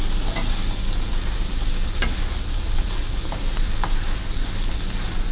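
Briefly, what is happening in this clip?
Chopped mixed vegetables sizzling as they sauté in a pan, stirred and tossed with a spatula. A few sharp clicks of the spatula against the pan stand out over the steady sizzle.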